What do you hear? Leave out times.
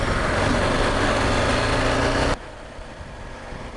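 A BMW G310R's single-cylinder engine running on the move, with wind and road noise, heard from the bike.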